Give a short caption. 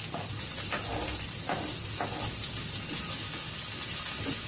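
Chopped onion sizzling with a steady hiss in hot oil in a non-stick frying pan, while a wooden spatula scrapes it off a chopping board and stirs it, giving irregular taps and scrapes.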